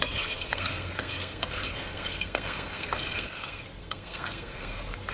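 Makhana (fox nuts) being stirred with a wooden spatula as they roast in an aluminium kadhai: soft scraping with scattered light clicks of the seeds against the pan.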